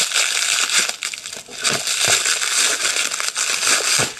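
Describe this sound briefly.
Plastic stretch wrap crinkling as it is pulled and peeled off a bundle of old hardcover books.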